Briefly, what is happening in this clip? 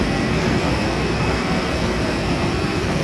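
Steady rushing background noise of an airport terminal corridor as passengers walk through.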